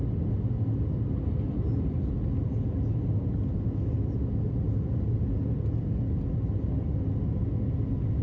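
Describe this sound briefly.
Steady cabin noise of an Airbus A320neo climbing above the clouds: an even, low roar of the engines and airflow through the fuselage, with faint steady hums over it.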